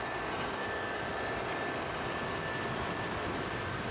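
O scale model trains running on the layout: a steady whir of motors and wheels rolling on metal track, with a thin high whine over it.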